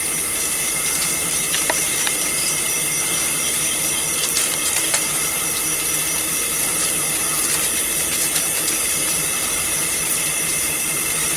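Steady, hiss-like buzzing drone of thousands of beetles swarming in a tree, sounding like a swarm of bees, with a few faint ticks scattered through it.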